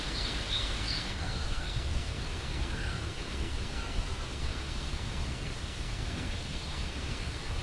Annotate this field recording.
In the morningtime on a mild sunny summer day at a lake. The sounds of the morning birds, wind waves crossing the lake and mving the reed, a plane crossing the sky. international sound ambiences - topographic field recordings and social ambiences